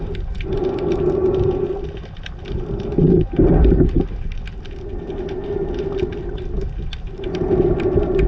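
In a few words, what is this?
machinery hum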